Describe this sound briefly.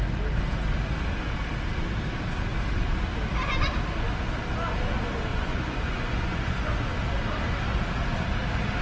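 Outdoor street ambience: a steady low rumble of road traffic under faint voices of people nearby.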